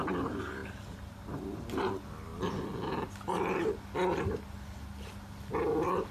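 XL American Bully puppies growling while they play-fight, in about eight short, irregular bursts.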